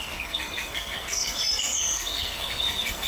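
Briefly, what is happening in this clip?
Great spotted woodpecker nestlings begging inside the nest hole: a fast, steady ticking chatter.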